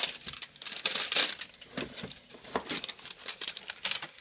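Plastic packaging crinkling and rustling in irregular bursts as small bags of craft supplies are picked up and handled.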